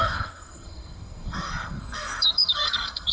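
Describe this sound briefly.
A crow cawing in three runs of short, falling calls, about nine caws in all, over a low rumble. Small birds chirp high and thin in between.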